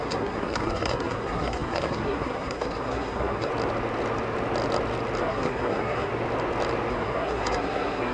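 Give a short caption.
Car interior road noise: tyres rolling on concrete pavement with a steady low engine hum, growing slightly louder as the car speeds up, with irregular light ticks throughout.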